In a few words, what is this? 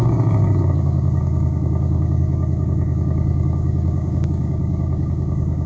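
car exhaust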